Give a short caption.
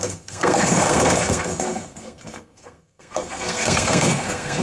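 Hand-worked wooden rifling bench: the carriage with its spiral guide drum is pushed and pulled along the rails, drawing the rifling cutter through the steel rifle barrel. Each stroke makes a long scraping hiss.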